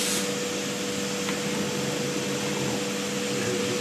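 Entry-level Foliant laminating machine running as a printed sheet feeds through its rollers: a steady whirring hum with a constant mid-pitched whine over a hiss of air.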